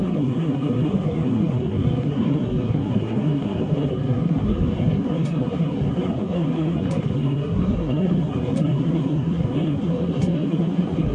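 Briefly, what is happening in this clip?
Steady cabin noise of an Airbus A320-200 in flight: jet engines and rushing airflow heard from inside the passenger cabin by a window seat.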